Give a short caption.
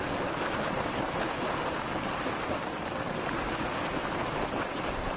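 Hot spring and geyser vents boiling and splashing water, a steady rushing sound, with some wind on the microphone.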